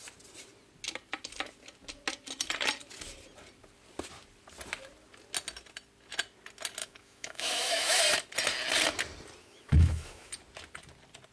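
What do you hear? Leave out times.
Scattered light clicks and clacks of metal parts being handled and fitted together as the armature and gear head of a Makita angle grinder go back into its motor housing.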